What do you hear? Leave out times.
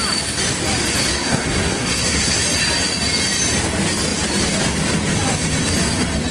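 Freight cars of a mixed train (covered hoppers, flatcars and tank cars) rolling past close by.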